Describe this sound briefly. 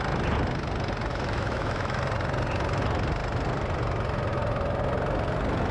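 Go-kart engine running steadily under way, heard from the driver's seat.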